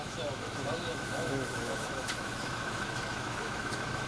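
Outdoor field sound: people talking indistinctly in the background over a steady rumbling noise, with a thin steady whine running through it.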